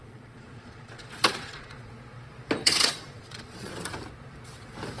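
Metal parts clinking as the parking rod assembly is taken out of a Toyota AB60E automatic transmission case: a sharp clink about a second in, a louder clatter of metal on metal around two and a half seconds in, then a few lighter taps.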